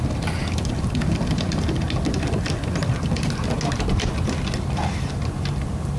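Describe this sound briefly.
Scattered light clicks and taps, in irregular runs, over a low steady rumble.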